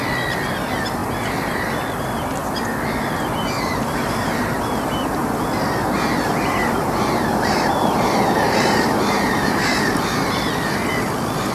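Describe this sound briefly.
Many birds calling, short calls repeating and overlapping one another throughout, over a steady low rush of background noise.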